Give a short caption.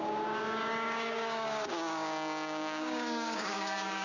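Porsche 996 GT3 racing cars' 3.6-litre flat-six engines at high revs, the note climbing through each gear and dropping at every shift, with downshifts on corner entry.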